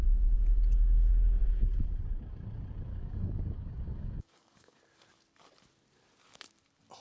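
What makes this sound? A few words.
car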